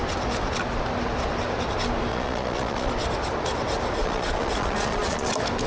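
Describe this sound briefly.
Knife blade shaving and scraping along a wooden rabbit stick: a run of light scraping strokes as thin wood is carved off.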